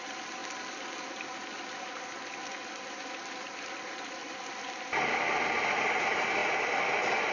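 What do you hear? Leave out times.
Pork in broth bubbling and sizzling in a shallow pan on a portable gas burner, a steady hiss.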